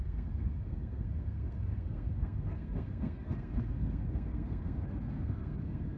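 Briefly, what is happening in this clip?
Freight train of tank cars and container cars rolling past.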